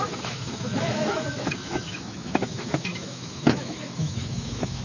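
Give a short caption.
Scattered sharp clicks and metallic clinks of steel parking-brake shoes and their return spring being handled and worked with pliers, over a steady hiss.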